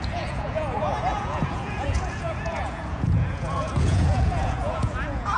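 Footballers shouting and calling to each other across a small-sided football pitch, heard from the sideline, with a couple of dull low thuds a little past the middle, the second the loudest sound.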